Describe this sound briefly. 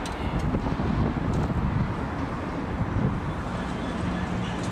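Light-engine convoy of diesel locomotives, a Class 66 leading three Class 70s and another Class 66, running slowly over pointwork with a low engine rumble.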